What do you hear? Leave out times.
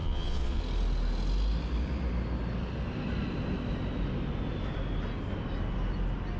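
City street traffic, with cars and trucks passing in a steady low rumble.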